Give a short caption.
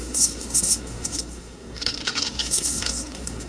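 Handling noise: irregular scratching, rustling and small clicks close to the microphone over a steady low rumble.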